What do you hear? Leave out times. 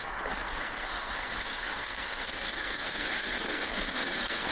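Small category 1 firework fountain spraying sparks with a steady hiss.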